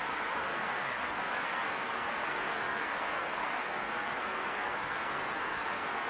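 Steady, even roar of city traffic noise.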